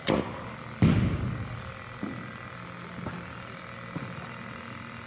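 Batting practice in an indoor cage: two sharp cracks less than a second apart, the second louder and echoing in the hall, then a few faint knocks. A steady low hum runs underneath.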